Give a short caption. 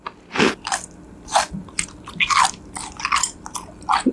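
Close-miked crunching and chewing of crisp freeze-dried food.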